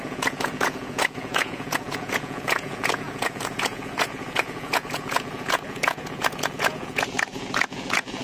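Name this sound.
hand clapping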